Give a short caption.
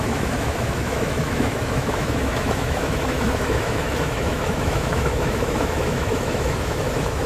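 Shallow, fast stream rushing over a low rock ledge: a steady, even rush of water.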